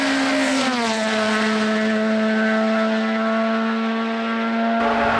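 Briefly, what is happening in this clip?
Race car engines running hard uphill, one car after another: high-pitched engine notes climb and drop sharply at each gear change.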